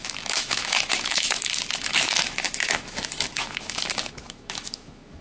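Foil wrapper of a Pokémon trading-card booster pack crinkling as it is opened out and the cards are slid from it; the crinkling stops about four and a half seconds in.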